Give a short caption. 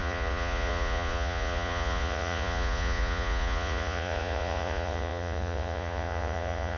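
Electric heat gun blowing steadily as it warms vinyl wrap so the vinyl will stretch, with a faint high whine over the rush of air.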